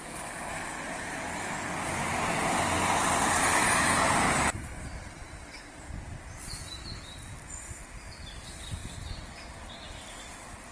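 Road traffic: a passing vehicle's tyre and engine noise swells over about five seconds and then stops abruptly. After that, a low, quieter traffic rumble remains, with a few faint high bird chirps.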